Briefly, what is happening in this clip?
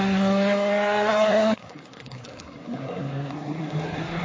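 Škoda Felicia rally car's engine revving hard, its pitch climbing through each gear and dropping at the changes and lifts as the car passes. The sound cuts from one pass to the next.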